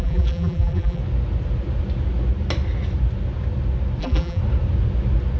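A metal spoon clinks a few times against a stainless-steel stew pot as chicken is scooped out of the sauce, over a loud, steady low machinery rumble.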